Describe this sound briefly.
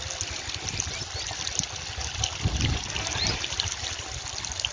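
Irrigation water flowing and trickling along a furrow between potato rows, over a steady low rumble.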